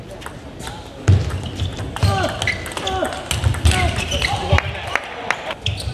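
Table tennis rally: the plastic ball clicking sharply off rackets and the table, several times in quick pairs, with thuds and squeaks of the players' footwork on the court floor.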